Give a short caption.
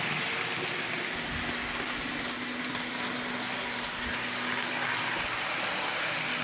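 N scale model train running: the Kato GE ES44AC locomotive's small electric motor humming and the coal hoppers' metal wheels rolling on the rails in a steady hiss with a few small clicks, swelling and easing a little as the train moves around the layout.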